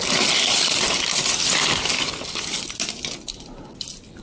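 Crinkling of wrapping being handled for about two seconds, then a few light clicks and one sharper click about three seconds in.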